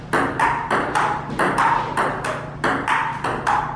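Table tennis rally: a ping pong ball clicking back and forth off the paddles and the tabletop, about three sharp hits a second.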